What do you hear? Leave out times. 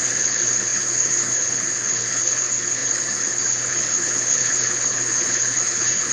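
Myford 254S lathe running, its tool facing a large aluminium workpiece under power cross-feed, with a steady high-pitched whine and no change throughout.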